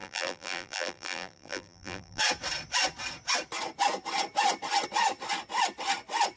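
Hacksaw cutting through steel Unistrut strut channel by hand, a steady back-and-forth rasp at about three strokes a second. The sawing pauses briefly about one and a half seconds in, then resumes.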